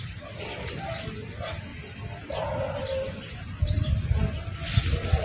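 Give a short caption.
A dove cooing softly a few times in the open field, with the low rumble of wind on the microphone.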